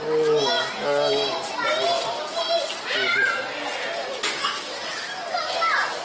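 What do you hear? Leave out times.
Children playing and calling out, their high voices rising and falling in overlapping shouts with no clear words.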